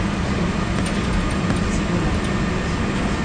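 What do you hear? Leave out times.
Steady cabin noise inside an Airbus A380 on the ground before take-off: an even low rumble of the engines and air system, with a few faint ticks.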